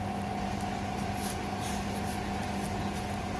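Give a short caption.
Steady machine hum of kitchen equipment, holding two constant pitches, one low and one mid. Over it come light, scattered crisp ticks as a pizza cutter wheel rolls through the baked crust of a stuffed garlic bread.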